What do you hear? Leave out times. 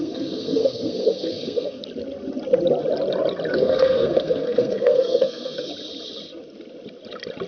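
Scuba diver breathing through a regulator underwater.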